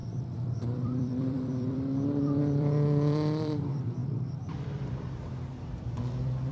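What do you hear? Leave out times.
Racing car's engine being driven hard through a slalom course, its revs climbing and falling.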